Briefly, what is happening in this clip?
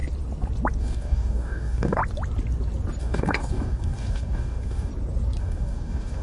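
Water bubbling at the edge of a lake: many scattered small pops and gurgles over a steady low rumble.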